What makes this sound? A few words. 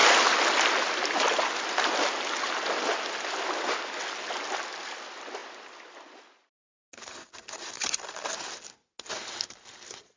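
snake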